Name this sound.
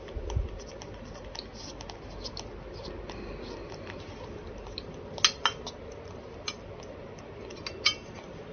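spoon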